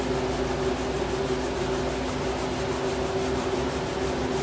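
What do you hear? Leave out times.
Fingers rubbing a vinyl decal firmly onto a Can-Am Ryker's plastic side panel to press the adhesive down, a steady unbroken rubbing, over a constant low hum.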